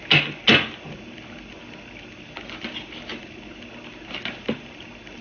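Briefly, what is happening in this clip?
A tarot deck being shuffled and handled by hand: soft card rustles and small clicks.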